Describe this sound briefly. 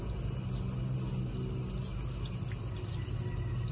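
Water from a garden hose running into a jet ejector's pressure-pipe port and welling up out of its main port, splashing and dripping onto concrete, over a steady low hum. This is the return flow that the ejector uses to help push well water upward.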